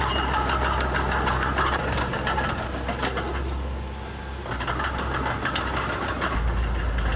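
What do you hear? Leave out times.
Komatsu D20P mini bulldozer's diesel engine running under load with a steady clatter.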